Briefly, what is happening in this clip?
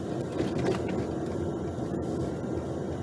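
Steady in-cabin drone of a car cruising, engine and tyre noise.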